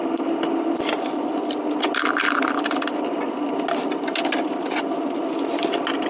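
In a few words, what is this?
plastic bottle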